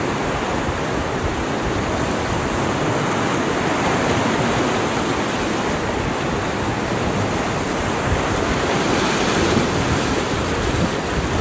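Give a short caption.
Steady rush of a fast, swollen river running over rocks and through rapids, with some wind buffeting the microphone.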